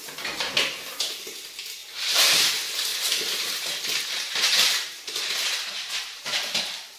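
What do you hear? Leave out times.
Clatter of a plastic bowl and kitchenware being handled on a kitchen counter.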